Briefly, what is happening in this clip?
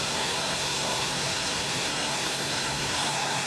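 Boeing 777-200ER's twin jet engines running steadily: an even rushing noise with a steady whine.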